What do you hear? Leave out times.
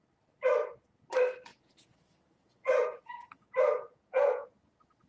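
A dog barking repeatedly, about eight short barks at irregular intervals.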